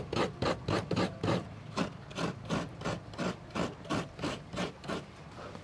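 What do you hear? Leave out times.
A coconut half being scraped by hand over a coconut grater.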